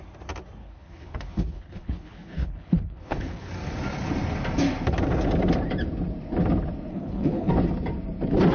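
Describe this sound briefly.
Sound from inside a plastic garbage cart: a few knocks against the cart.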